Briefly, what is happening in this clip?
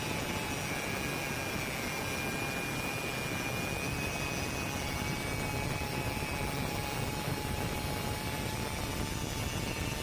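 Glomatek pneumatic circular saw: compressed air hisses.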